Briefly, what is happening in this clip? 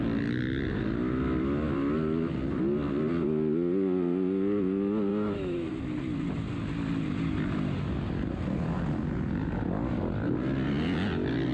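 Onboard sound of a motocross bike's engine at race pace, its pitch climbing and dropping again and again as the rider accelerates, shifts and rolls off between the corners and jumps.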